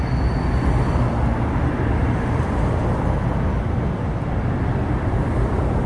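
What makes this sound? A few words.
tram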